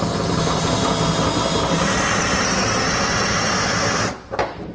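Cordless drill running a step bit through the floor of a pickup truck bed, enlarging a pilot hole to 7/8 inch. It runs steadily, changes pitch about two seconds in, then stops about four seconds in, followed by a couple of light knocks.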